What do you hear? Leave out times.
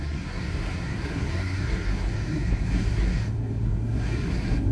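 Car cabin in the rain: a steady low rumble of the engine and road, with the hiss of tyres on a wet road.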